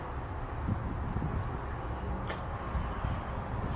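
Steady low rumble of outdoor background noise, with a faint click about two and a half seconds in.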